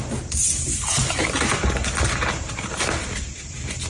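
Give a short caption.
Clear plastic binder envelopes and a plastic savings-challenge sheet crinkling and rustling as they are handled.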